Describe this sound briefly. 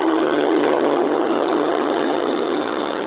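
Lionel O-scale three-rail model train rolling along the track, its wheels and motor making a steady whir as heard from aboard the moving train.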